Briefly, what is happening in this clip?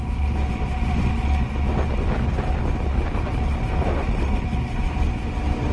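Steady road rumble of wheels rolling fast down an asphalt road, heaviest in the low end, with a few steady humming tones over it.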